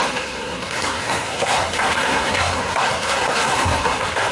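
Dried parsley shaken from a small cardboard spice box over a pan, giving a run of light, irregular taps and rattles about twice a second.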